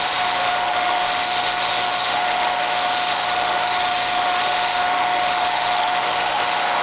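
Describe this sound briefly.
Electric motor spinning a sanding disc used to grind bone, running steadily with a constant high whine over a loud hiss.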